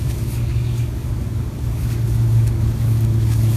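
Steady low background hum, with a few faint light ticks from a steel crochet hook working cotton thread.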